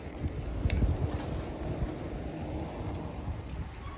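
Wind buffeting the microphone of a camera carried on a moving bicycle, an uneven low rush of noise, with one faint click about a second in.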